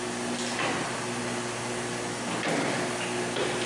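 Door of a Huebsch commercial front-load washer shut with a single loud thud about two-thirds of the way through, after a couple of light clicks. A steady machine hum runs underneath.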